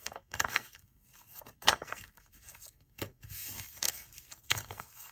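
Paper banknotes rustling and crinkling as dollar bills are pulled from a plastic cash tray and handled: a series of short, irregular, crisp rustles, the loudest about one and a half seconds in.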